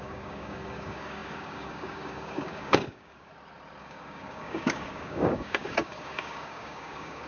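Pickup truck door shut with one loud slam about two and a half seconds in, cutting off a steady hum heard from inside the cab. A few lighter clicks and a thump follow about two seconds later as the next door is opened.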